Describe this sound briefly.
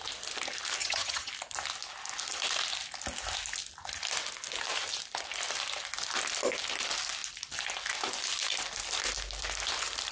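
Hands kneading, squeezing and stretching crunchy slime packed with small foam beads: a dense, irregular run of crackles and pops as the beads are crushed in the slime.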